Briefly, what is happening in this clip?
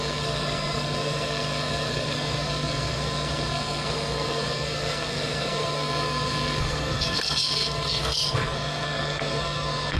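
Steady electrical hum with several faint steady tones underneath. A few light clicks of handling come through.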